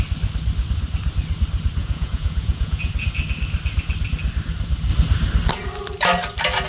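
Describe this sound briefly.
Slingshot shot knocking over an aluminium drink can.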